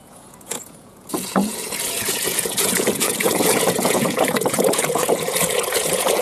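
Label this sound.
pouring water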